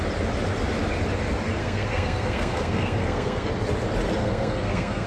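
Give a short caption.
River flowing steadily, a constant rush of water, with a few faint bird chirps over it.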